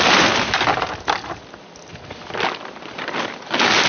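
Rustling and crackling in irregular bursts, as from pushing through dry weeds and debris, loudest at the start and again near the end.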